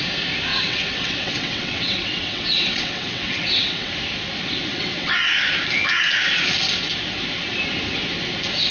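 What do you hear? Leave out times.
Birds calling in a garden.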